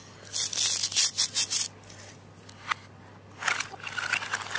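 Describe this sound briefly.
Toy plastic play-food fruits being pulled apart at their hook-and-loop (Velcro) seams: several short bursts of fast ripping, with plastic pieces knocking and rubbing against each other in between. A steady low hum runs underneath.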